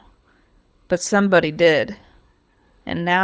Speech > Solo speech
“The Signal” (sci-fi / alien contact / apocalyptic)
A sci-fi warning filled with tension, setting up a story about forbidden transmissions or catastrophic contact.
alien, Script, sci-fi